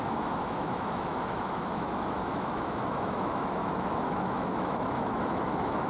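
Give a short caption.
Steady outdoor background noise, a low rumble and hiss.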